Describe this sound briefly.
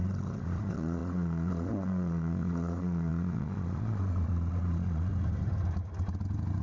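2005 Harley-Davidson Sportster 883's air-cooled V-twin running at idle on choke just after starting.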